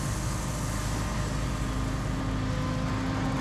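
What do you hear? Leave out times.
Cat 335 Next Gen excavator's diesel engine running under load while its hydraulics work.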